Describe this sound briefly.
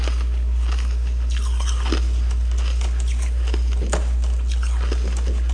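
Frost chunks from a freezer being bitten and chewed, crisp crunches coming at irregular intervals, sometimes several in quick succession, over a steady low hum.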